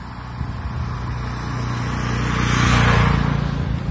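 A motor vehicle driving past, its engine and road noise growing louder to a peak about three seconds in and then fading.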